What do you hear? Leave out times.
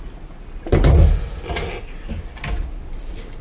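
Kitchen handling sounds.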